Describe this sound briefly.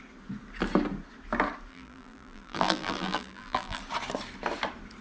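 Handling noise of the Hohem iSteady X gimbal's small tripod being taken from its packing tray and fitted onto the gimbal's handle: scattered light clicks and knocks.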